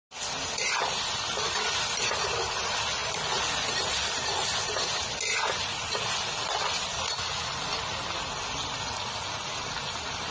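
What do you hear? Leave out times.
Chicken frying and sizzling in a kadhai over a wood fire, a steady hiss, while a metal spoon stirs it, its strokes clicking and scraping against the pan again and again.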